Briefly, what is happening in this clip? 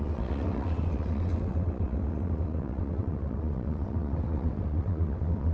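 Steady low rumble of a car's engine and tyres on the road, heard from inside the moving car's cabin.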